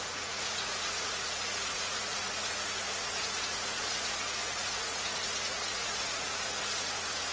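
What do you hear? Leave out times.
Steady low hiss with a faint low hum underneath and no distinct events: room tone or the recording's noise floor.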